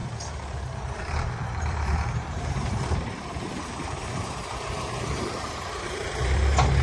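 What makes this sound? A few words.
tractor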